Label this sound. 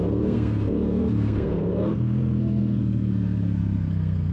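motorcycle engine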